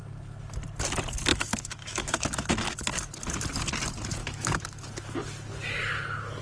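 Clicking and rattling of a just-landed bass and its lure being handled against a plastic crate, densest in the middle, over a steady low hum.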